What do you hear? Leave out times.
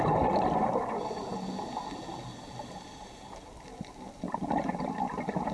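Scuba diver breathing through a regulator underwater.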